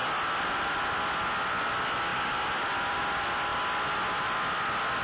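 Racing motorcycle engine held at high revs at full speed, heard from an onboard camera and buried in heavy wind rush; the pitch stays steady throughout.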